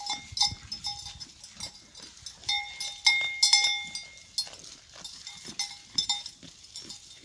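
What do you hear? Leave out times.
Bells on grazing goats clinking on and off, short metallic ringing notes over and over.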